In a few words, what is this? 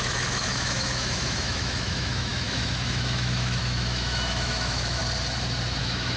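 diesel railcar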